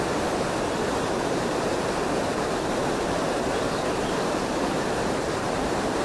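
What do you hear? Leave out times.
Steady rushing of creek water running over a shallow rocky riffle, an even, unbroken wash of sound.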